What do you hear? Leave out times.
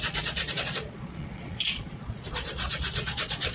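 A Pituá paintbrush scrubbed in fast circular strokes over fabric, spreading blue fabric paint: a steady, scratchy rubbing.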